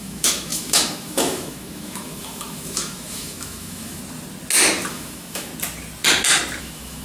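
Scattered short taps and claps of a signer's hands meeting each other and his shirt, about six in all, the loudest one about four and a half seconds in and a quick pair a second and a half later, over a low steady room hum.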